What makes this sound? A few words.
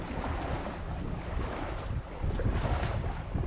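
wind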